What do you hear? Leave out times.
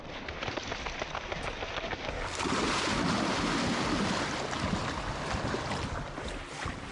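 Wind on an action camera's microphone, with scattered clicks and scuffs of steps on wet sand.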